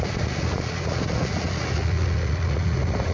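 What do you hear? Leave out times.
Outboard motor of a following launch running steadily at an even speed, with wind buffeting the microphone and water rushing past the hull.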